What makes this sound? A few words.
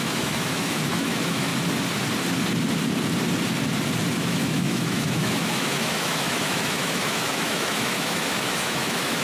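thunderstorm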